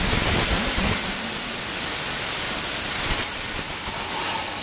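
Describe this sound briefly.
Compressed-air blow gun hissing as it blows air into the side of a Yanmar engine block.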